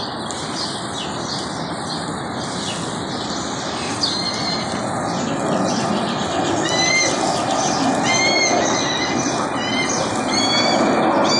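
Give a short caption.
Small birds chirping over a constant background hum.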